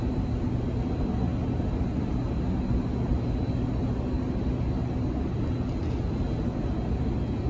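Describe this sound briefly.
Steady low rumble of outdoor city background noise, with a faint constant hum running through it; no single event stands out.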